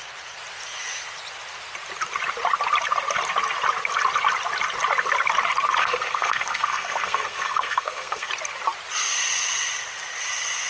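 Scuba diver breathing through a regulator underwater: a long exhalation of bubbling and crackling from about two seconds in to about nine seconds, then the hiss of the next breath drawn in near the end.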